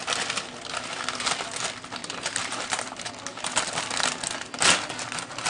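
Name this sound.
plastic wrapper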